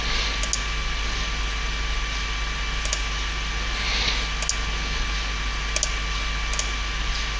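A handful of faint computer mouse clicks, spaced irregularly a second or more apart, against near silence.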